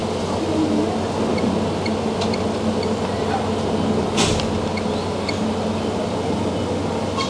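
Outdoor ambience: a steady low hum with a few faint short chirps, and a brief rustle about four seconds in.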